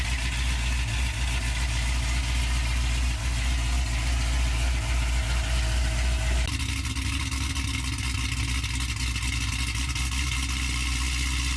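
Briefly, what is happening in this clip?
Car engine idling with a steady low drone.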